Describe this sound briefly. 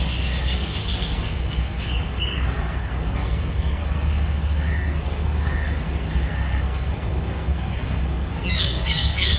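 Wild birds calling outdoors.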